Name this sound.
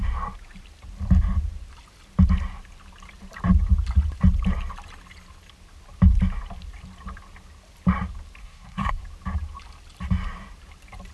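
kayak paddle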